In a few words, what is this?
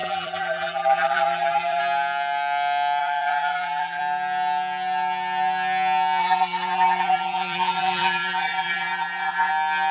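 civil defense siren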